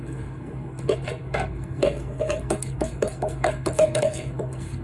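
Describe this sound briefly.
Metal spoon and kitchen dishes clinking and tapping together: a few scattered clicks.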